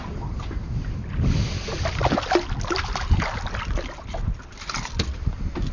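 Irregular knocks and rattles of movement and handling on a fishing boat over a steady low rumble, busiest in the middle.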